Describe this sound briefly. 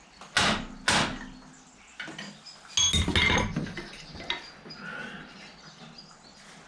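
Sharp metal knocks and clanks from tools and parts being handled.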